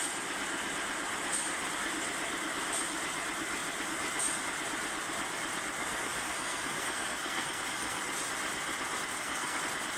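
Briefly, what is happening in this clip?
Itema R9500 rapier weaving loom running at speed: a loud, steady, dense mechanical clatter.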